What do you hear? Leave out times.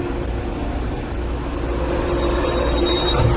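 Interior of an MTR Airport Express train car standing at a station with its doors open.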